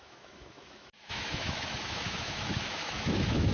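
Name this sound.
rushing noise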